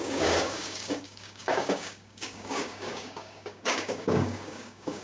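Unboxing noise: a plastic-wrapped aquarium LED light bar being pulled from its cardboard box and handled, with rustling and a few sharp knocks, the loudest about three and a half seconds in.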